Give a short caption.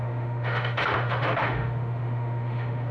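Kitchen rummaging for butter: a low rumble.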